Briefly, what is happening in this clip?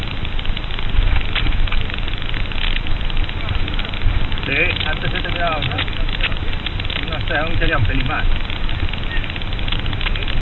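Mountain bike rolling down a rocky dirt trail, heard from a camera mounted on the bike: a constant low rumble and rattle with wind on the microphone.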